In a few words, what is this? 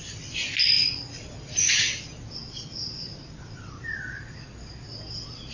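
chalk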